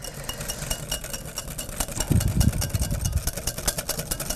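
Wire whisk beating a thick emulsified Caesar dressing in a glass bowl, its wires clicking rapidly and evenly against the glass, with a brief low rumble about two seconds in.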